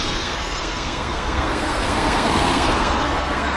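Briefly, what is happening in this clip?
Road traffic passing on a wet street, tyres hissing.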